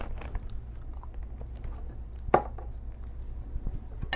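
Close-up eating sounds: chewing, a plastic bag rustling at the start, and a few sharp clicks of dishes or cutlery, the clearest about halfway through and near the end.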